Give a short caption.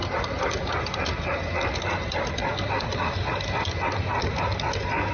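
Garden-scale model steam train running.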